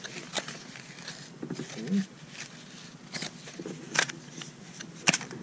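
Cardboard pen box being opened and handled: quiet rustling and rubbing with several sharp clicks and taps spread through.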